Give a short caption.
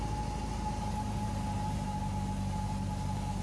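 Cessna 172's six-cylinder Continental O-300 engine and propeller running steadily in flight, heard from inside the cockpit as a loud even drone with a thin steady whine above it.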